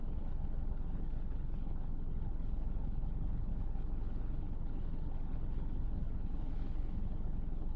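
Steady low rumble of a car on the move, engine and tyre noise picked up by a dashcam inside the cabin.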